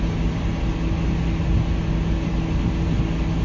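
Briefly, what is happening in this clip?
A steady low mechanical hum, even in pitch throughout.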